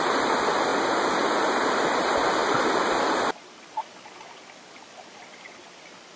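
Steady rushing of a creek's flowing water. About three seconds in it cuts off abruptly to a much quieter faint hiss with a few small clicks.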